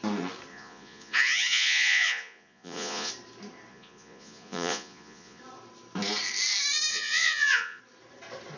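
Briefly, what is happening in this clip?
An infant of almost a year letting out high-pitched, wavering squeals and blowing wet raspberries, in short separate bursts with pauses between; the longest squeal wobbles and slides down in pitch.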